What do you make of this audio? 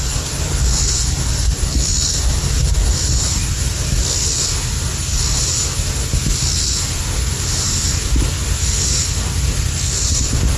Soundscapes > Nature
Ambience at a hot summer day, wind, crickets and birds.